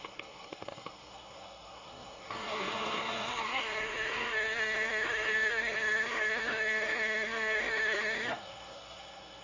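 Bare stepper motors running a G00 rapid move under their drivers: a steady high-pitched whine that starts abruptly about two and a half seconds in and cuts off abruptly some six seconds later as the move ends. A few light handling clicks come before it.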